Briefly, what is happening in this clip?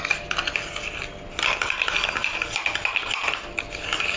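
A metal spoon rapidly beating instant coffee, sugar and a little warm water in a steel bowl, with fast, rhythmic scraping and clinking against the bowl and a few brief pauses.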